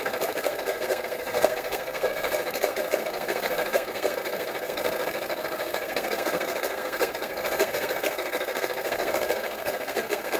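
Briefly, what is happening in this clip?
Linemar J-2734 toy steam engine running steadily under steam, a fast, even mechanical clatter with no change in speed.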